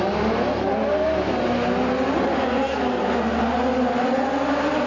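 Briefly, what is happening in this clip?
Engines of several modified Opel stunt cars, each with a 1300 cc motorcycle engine, revving up and down, their pitches gliding over one another, with tyres squealing.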